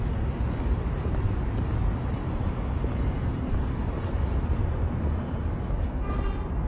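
Steady low rumble of outdoor city street ambience, with a few faint clicks and taps.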